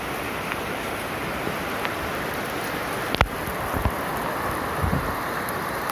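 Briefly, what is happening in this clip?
Heavy rain pouring steadily on a flooded street, a constant hiss with scattered sharp taps.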